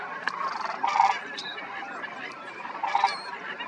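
A flock of sandhill cranes calling over a busy chorus of bird calls, with two louder rolling calls standing out, about a second in and again about three seconds in.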